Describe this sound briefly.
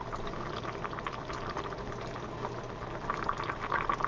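Thick soy-based braising sauce bubbling and sizzling hard in a pan of chicken drumettes as it reduces to a glaze.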